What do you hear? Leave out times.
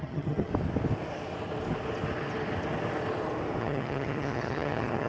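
Personal watercraft engine running steadily at high revs, driving water up the hose to a flyboard.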